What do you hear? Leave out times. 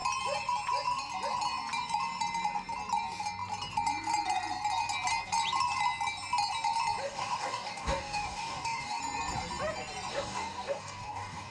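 A herd of goats on the move, their neck bells clanking without a break.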